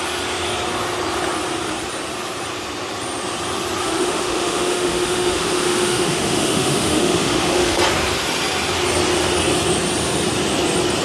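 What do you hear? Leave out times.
Bosch Athlet cordless stick vacuum running steadily as it is pushed over a hard floor: a constant hum under a rushing air noise.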